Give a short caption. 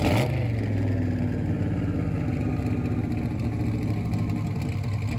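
Twin-turbo forged 6.1-litre Hemi V8 of a 2004 Dodge Ram Rumble Bee pickup running with a steady deep rumble.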